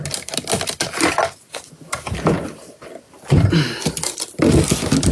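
Hand-cranked mini die-cutting and embossing machine: a run of quick plastic clicks as the cutting plates pass through the rollers. About three and a half and four and a half seconds in come a few louder knocks as the plates and die are handled.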